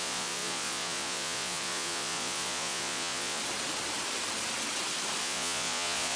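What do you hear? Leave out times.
Small waterfall splashing down over rock ledges: a steady rush of falling water.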